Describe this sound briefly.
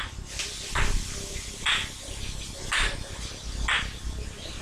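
Wooden kendama ball landing on the cups and spike of the ken.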